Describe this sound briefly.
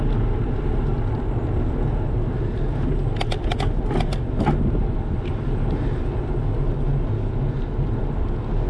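Bicycle ride recorded on a handlebar- or body-mounted action camera.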